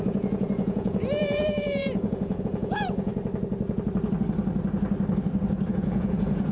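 Theme-park water ride boat running along its course with a steady, fast, even rattle and rumble. A rider lets out a high-pitched cry about one and a half seconds in, and there is a short falling squeak a second later.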